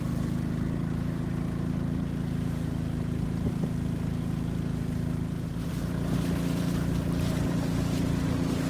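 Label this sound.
boat engine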